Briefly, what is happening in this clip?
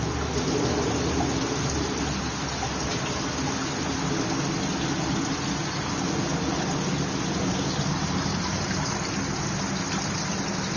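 Steady trickling of a garden pond's water feature.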